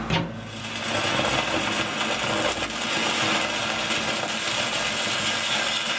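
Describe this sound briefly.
Angle grinder grinding a steel boat's hull plate: a few knocks.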